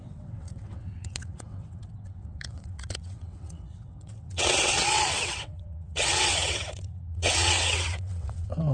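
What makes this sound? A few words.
chainsaw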